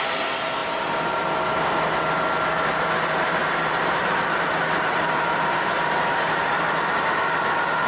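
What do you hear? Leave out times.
Jet airliner engines running.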